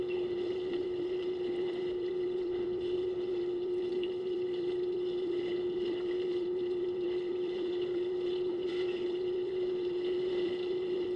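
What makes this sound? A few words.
hum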